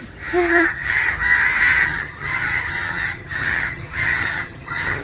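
A flock of crows cawing overhead: a fast, continuous run of harsh caws, two or three a second.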